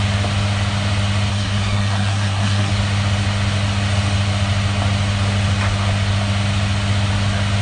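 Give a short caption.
Diced chicken frying in a pan with a steady sizzle, a wooden spatula stirring it and now and then knocking against the pan, over a steady low hum.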